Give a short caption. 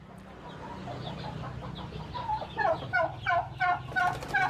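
Domestic turkeys and chickens calling.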